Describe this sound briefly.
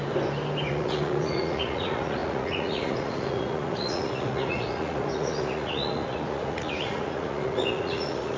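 Many short bird chirps throughout, over a steady low hum and outdoor background noise.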